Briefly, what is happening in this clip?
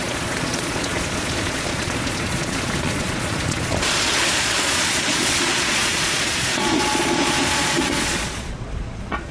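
Food sizzling and frying in oil in a large pan over a wood fire.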